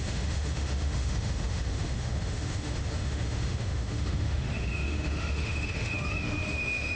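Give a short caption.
Freight train of container-laden flatcars rolling past, its steel wheels rumbling steadily on the rails.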